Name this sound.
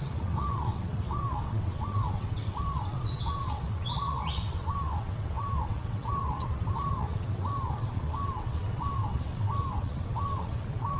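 bird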